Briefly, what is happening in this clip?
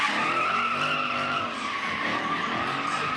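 Ford Mustang GT's 5.0 V8 revving hard while doing donuts, its rear tyres squealing continuously in a wavering howl as they spin.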